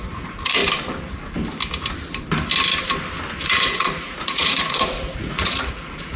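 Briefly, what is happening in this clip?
A ratchet wrench clicking and steel tools clinking as the tooth bolts on a Rayco RG50 stump grinder's cutter wheel are worked.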